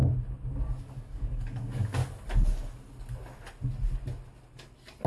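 Paper pages of a picture book being turned and handled: soft rustles and several scattered light knocks.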